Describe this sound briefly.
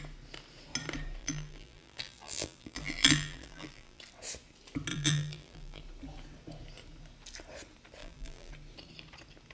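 A metal spoon clinking and scraping against a nearly empty glass bowl as the last spoonfuls are scooped out, mixed with close-up chewing.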